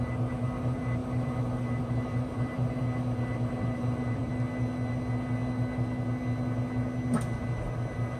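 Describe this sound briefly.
Monoprice Maker Ultimate 3D printer running with a steady hum as its build plate moves.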